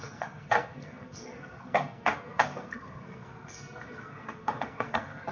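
A plastic spatula stirring thick, creamy soap gel in a large glass bowl. It knocks against the glass now and then in sharp, irregular taps.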